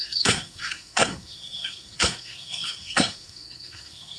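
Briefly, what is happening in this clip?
A hoe blade chopping into dry, clumpy soil.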